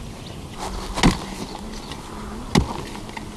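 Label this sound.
chopping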